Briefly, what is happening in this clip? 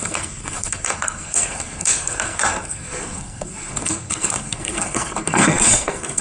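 Bubble wrap and clear plastic packaging crinkling and crackling as hands unwrap a USB LED lamp.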